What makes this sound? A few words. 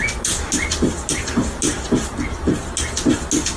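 cat paws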